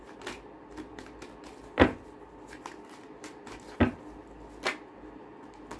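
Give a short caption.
A tarot deck being shuffled by hand: scattered soft card flicks and slaps, with a few louder slaps standing out.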